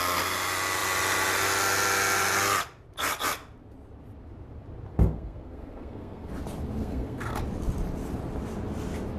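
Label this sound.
rotary hammer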